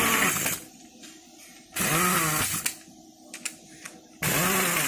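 Corded electric power tool driving a socket on the bolts of a scooter's transmission case, run in three short bursts, each spinning up and winding down. The bolts are being tightened as the clutch side is put back together.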